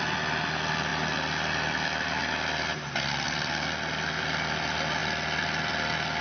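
Diesel tractor engines running steadily, two tractors chained back to back for a tractor tug-of-war, with a brief dip in loudness about halfway through.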